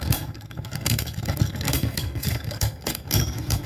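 Two Beyblade Burst tops, Vanish Fafnir and Cyclone Ragnaruk, spinning against each other in a stadium, with rapid irregular clicking and knocking as they rub and collide, over a low steady hum.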